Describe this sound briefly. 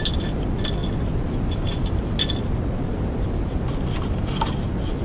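Badger feeding at food dishes: a few sharp clinks and clicks of its snout and teeth against the bowls.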